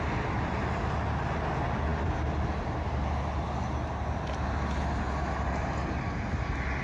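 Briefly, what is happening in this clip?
Steady highway traffic noise: a continuous low hum of passing cars and trucks.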